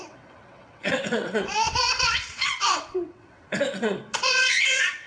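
An adult coughs and an infant answers with a fit of laughter, twice: a short cough, then a run of high-pitched baby laughs lasting a second or two.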